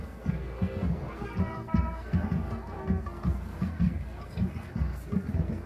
Carneval, masopust
Masopust celebration with sheep flock